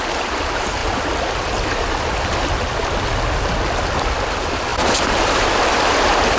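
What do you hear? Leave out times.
Steady rushing of a shallow river running over gravel riffles.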